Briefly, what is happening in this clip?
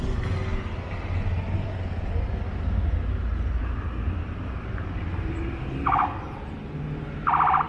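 Street traffic.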